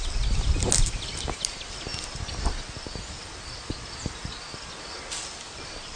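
Dry wood snapping: two sharp cracks about half a second in, under a second apart, then faint scattered ticks and crackles. Rustling of movement on the twig-and-needle forest floor comes before the cracks.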